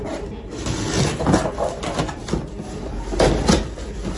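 A small product box and its packaging being opened and handled: irregular rustling and scraping, with two sharp clicks a little past three seconds in.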